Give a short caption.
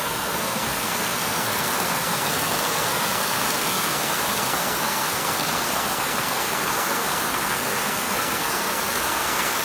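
Floodwater of the Indus River rushing and spilling over a low stone wall and embankment in a steady, unbroken wash.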